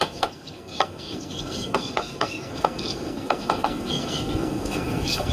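The hard beak of a costume head clacks shut as its swing-open jaw is worked by hand, giving sharp clicks in quick groups of two or three. Small birds chirp in the background.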